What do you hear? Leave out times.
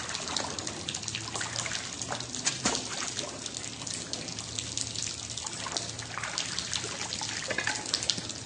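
Water trickling and dripping as a wet magnet-fishing rope and magnet are pulled up out of a river.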